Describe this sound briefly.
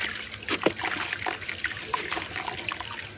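Hands squeezing and crumbling lumps of gritty red dirt in a bucket of muddy water: splashing and sloshing mixed with dense gritty crackling as the wet clumps break apart.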